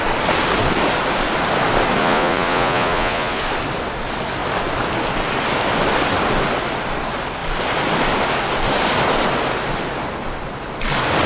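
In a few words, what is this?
ocean waves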